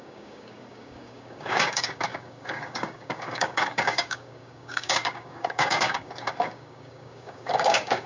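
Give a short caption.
Kitchen clatter of dishes and utensils knocking and clinking as they are taken from a dish drying rack.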